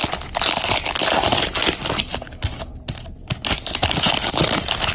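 2024 Bowman Baseball pack wrapper crinkling as it is opened and handled, in irregular crackly bursts with a short lull about three seconds in.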